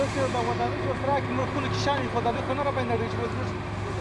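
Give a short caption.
Bulldozer's diesel engine running with a steady low drone, under men's voices.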